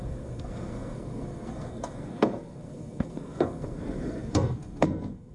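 Handling noise from wiring a ceiling fan's module at its mounting bracket: scattered light clicks and knocks, about six in all, over a steady low rumble.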